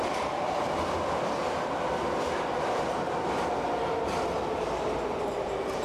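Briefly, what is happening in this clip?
Warsaw Metro train heard from inside the car running through the tunnel: the traction motors' whine rises in pitch as the train picks up speed, holds steady.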